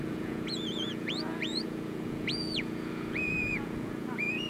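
Shepherd's whistle commands to a working sheepdog: about six short, clear whistles, some sweeping upward, some held level and then dropping, one wavering, and one held lower in pitch. A steady low hum runs underneath.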